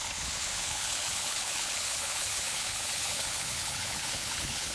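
Steady rushing of water from a small waterfall pouring into a river pool.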